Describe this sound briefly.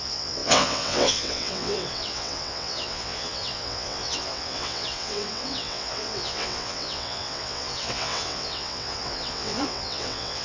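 Insects droning steadily at a high pitch.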